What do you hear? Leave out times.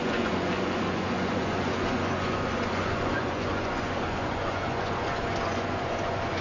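Case IH Quadtrac 470 tractor's diesel engine running steadily under load while pulling a 39 ft 9 in John Deere 2310 soil finisher through the ground.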